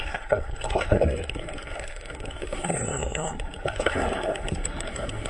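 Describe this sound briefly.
Underwater sound as a camera hears it.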